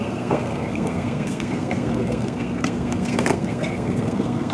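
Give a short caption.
Outdoor ambience: a steady low hum with faint birds chirping throughout, and a few sharp clicks.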